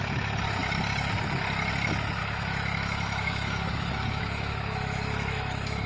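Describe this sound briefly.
Eicher 380 tractor's diesel engine running steadily under load as it pulls a tined tillage implement through the soil.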